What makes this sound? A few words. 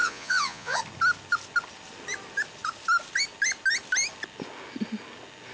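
puppy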